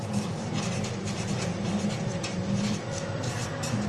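Felt-tip marker writing on paper: a run of short, scratchy pen strokes over a steady low hum.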